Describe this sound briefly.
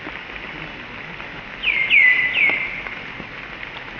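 Short, high animal chirps, each sweeping sharply down and ending on a brief steady note.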